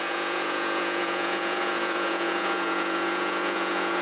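Small motorbike engine idling steadily, with an even, unchanging note.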